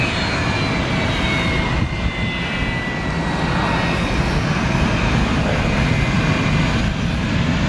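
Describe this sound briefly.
Airliner jet engines at taxi power.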